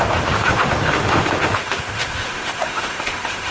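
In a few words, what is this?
bolt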